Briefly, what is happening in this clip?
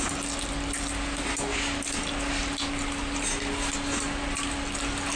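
Person eating rice and curry by hand from a steel plate: scattered small clicks and smacks of chewing and of fingers working the food on the plate, over a steady low hum.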